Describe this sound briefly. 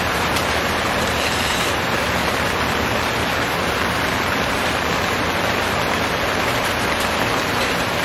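Heavy monsoon rain falling steadily, an even hiss without a break.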